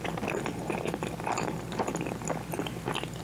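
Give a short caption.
Close-miked eating sounds: chewing and biting, with wet mouth clicks, as soft potato and onion pieces from miso soup are eaten with chopsticks.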